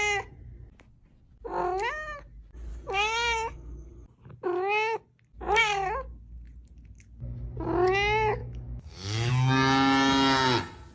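Domestic cat meowing six times, each call short and rising then falling, followed near the end by a cow's single long moo.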